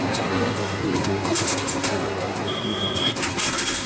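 A souvenir token vending machine running: a steady low hum with clicks and rattles, most of them in the second half, and one short high beep a little under three seconds in.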